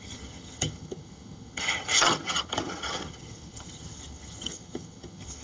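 Fragrance packaging being handled: light rustling and small taps, with one sharp knock or click a little over one and a half seconds in.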